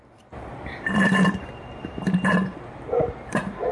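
Close-miked eating sounds: wet chewing and mouth noises in short bursts, followed by a few sharp clicks near the end.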